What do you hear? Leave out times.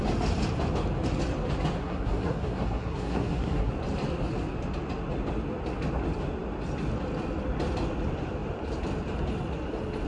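Ride noise of an R160B New York City subway car running between stations: a steady rumble with wheels clicking and clacking over rail joints.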